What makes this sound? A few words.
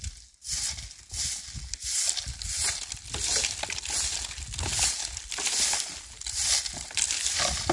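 broom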